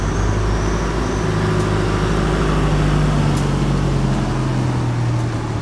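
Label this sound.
vehicle engine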